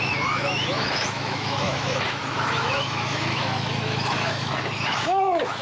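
Radio-controlled mini truggies racing on a dirt track. Their motors give a high whine that climbs in pitch during the first second or so, over steady tyre and running noise. A short voiced sound comes near the end.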